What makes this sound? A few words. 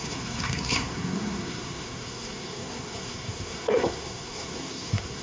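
water pouring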